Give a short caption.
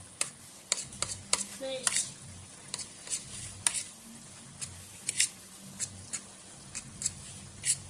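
A metal fork stirring and mashing grated hard-boiled egg and cottage cheese in a plastic bowl, with irregular clicks and scrapes of the fork against the bowl.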